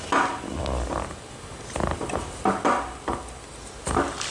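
Irregular knocks and clicks from a teak-wood folding table frame and its stainless-steel locking brackets being handled, as the stiff lower lock is worked into place.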